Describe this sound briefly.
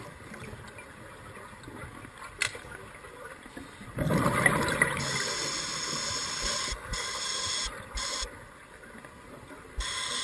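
Scuba diver breathing through a regulator underwater.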